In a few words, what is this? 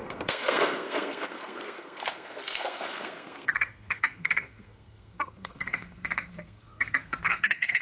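duck quacking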